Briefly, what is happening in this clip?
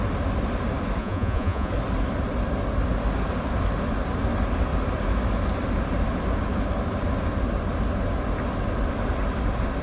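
Steady, unbroken low roar from the dam below which the angler stands, heaviest in the bass, with a faint high steady whine on top.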